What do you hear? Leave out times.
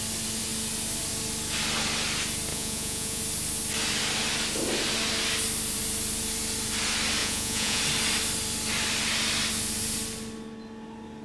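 Paint spray gun on the arm of a Spine spray-painting robot hissing, growing stronger and weaker in turn as it sprays.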